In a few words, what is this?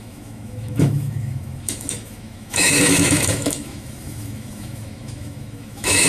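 sewing machine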